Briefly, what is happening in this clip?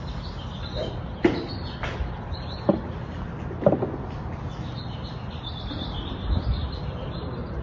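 Outdoor driving-range ambience: birds chirping over a steady low rumble, broken by a few sharp clicks of golf clubs striking balls nearby.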